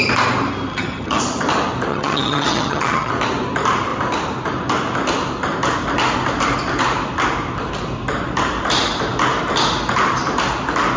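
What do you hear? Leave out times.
Table tennis rallies: the ball clicking back and forth off the paddles and the table in quick irregular runs of sharp ticks, with short pauses between points.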